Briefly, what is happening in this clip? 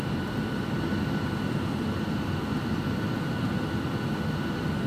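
Cabin noise of a jet airliner on final approach: a steady engine and airflow rumble with a thin, steady whine above it.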